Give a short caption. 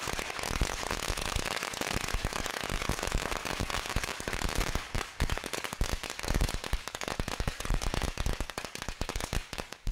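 Rabiator 300 and Rabiator 500 firecracker chains going off together.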